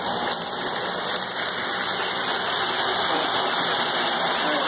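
O scale model passenger train running on three-rail tubular track: a steady whirring rumble of motor and wheels that grows slowly louder.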